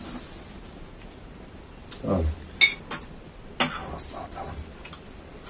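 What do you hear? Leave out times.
Metal spoons clinking against metal bowls and a metal serving tray during a meal, a scattering of short separate clinks.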